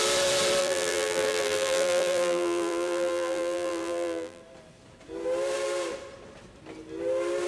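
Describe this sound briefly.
Steam whistle of Central Railroad of New Jersey 0-6-0 #113, a chord of several notes, sounding the grade-crossing signal: long, long, short, long. After the last long blast ends, the passenger cars' wheels clatter steadily over the rail joints as the train rolls past close by.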